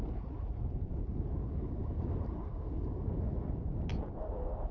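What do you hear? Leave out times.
Wind rushing over the microphone of a camera worn by a rider descending a fresh snow run, mixed with the hiss of snow under the rider.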